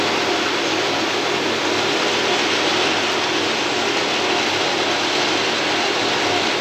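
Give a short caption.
Metal lathe running steadily, spinning a steel shaft between the chuck and the tailstock centre: an even mechanical hum and noise.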